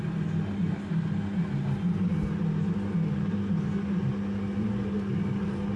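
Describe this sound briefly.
Beko front-loading washing machine running mid-wash.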